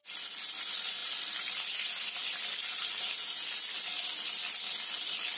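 Hot oil sizzling steadily in a frying pan as skewered giant river prawns shallow-fry lightly, only until they change colour. The sound cuts out for an instant just after the start.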